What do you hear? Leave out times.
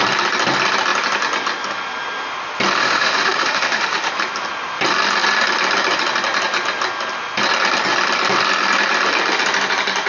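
A small desktop hot-air Stirling engine, heated by a tea-light candle, runs with a fast, clattering tick from its piston and flywheel linkage.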